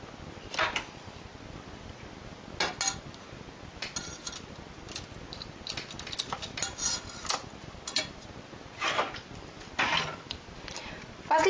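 Irregular light metallic clicks and clinks of a knitting machine's latch needles and a multi-prong transfer tool as stitches are lifted and crossed by hand to form a cable. A few sharper clicks come about a half and two and a half seconds in, and they come thicker in the middle.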